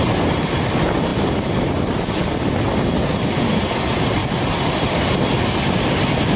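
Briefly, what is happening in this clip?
An ATR 72 turboprop's Pratt & Whitney PW127 engine running steadily while the aircraft stands parked for boarding: a constant low rumble with a thin high turbine whistle on top. The propeller in view stands still, which fits the engine being run in hotel mode with its propeller braked.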